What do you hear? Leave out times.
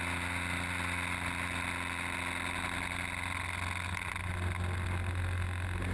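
Light aircraft's piston engine and propeller running steadily, heard from inside the cockpit.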